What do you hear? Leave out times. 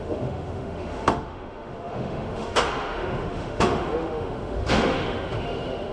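Squash rally.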